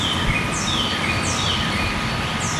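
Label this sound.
bird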